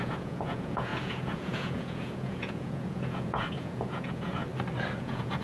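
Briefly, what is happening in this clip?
Wooden pencils scratching faintly on paper as two people write, with a couple of light taps.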